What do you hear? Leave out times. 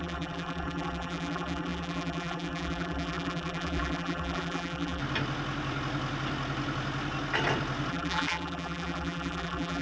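Ford Super Duty pickup truck engine idling steadily.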